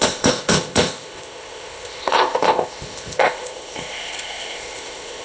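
Sharp metal-on-metal taps while the steel parts of a Victorinox Cadet pocket knife are worked apart: four quick strikes at about four a second, then a short clatter of clinks about halfway through and one more knock.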